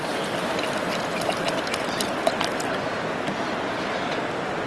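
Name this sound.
sizzling pot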